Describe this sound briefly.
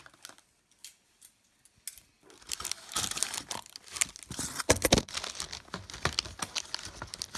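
Cardboard and plastic packaging being handled and pulled loose from the box.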